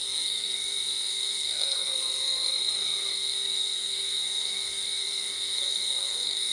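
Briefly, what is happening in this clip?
A steady high-pitched droning chorus with a faint pulsing hum beneath it, over faint rustles of a condenser microphone and its shock mount being handled.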